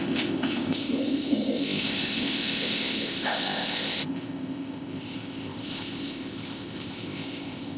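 Hiss while cooking pancakes: a strong, bright hiss for about three seconds that cuts off abruptly, then a fainter hiss, over a steady low hum.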